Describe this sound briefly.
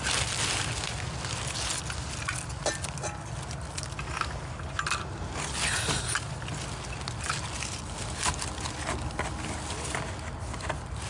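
Rustling and crinkling of plastic bags and dry leaves, with scattered clicks and knocks as camping gear is unpacked and a portable gas stove is set up by hand.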